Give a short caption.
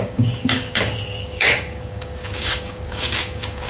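Kitchen knife peeling and cutting a fruit held in the hand: irregular soft scrapes of the blade through the flesh, with a few sharper clicks.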